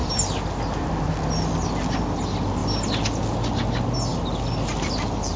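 A flock of common starlings chattering as they feed, with many short high whistles and clicks, over a steady low background rumble.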